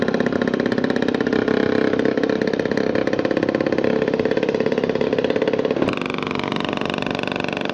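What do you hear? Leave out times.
Engine of a low-slung custom motorcycle running as it is ridden along, its pitch rising and falling.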